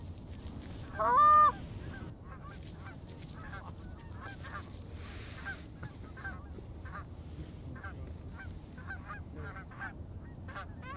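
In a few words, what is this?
goose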